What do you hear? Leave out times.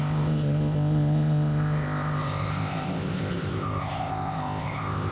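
Light aircraft's piston engine and propeller heard from inside the cabin, revving up and down several times as the plane works to break free of sticky snow.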